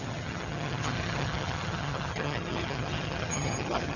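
Army vehicle engine running with a steady low rumble, with brief voices in the second half.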